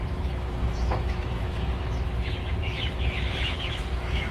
湖埔路, Lieyu Township - Birds singing
Birds singing, Traffic Sound, Dogs barking
Zoom H2n MS+XY
金門縣 (Kinmen), 福建省, Mainland - Taiwan Border, 4 November 2014, 08:18